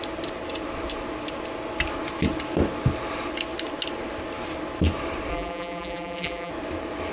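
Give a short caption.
Small metal clicks, taps and scrapes of 1911 pistol parts being handled and fitted together during reassembly: recoil spring and guide rod, slide and frame.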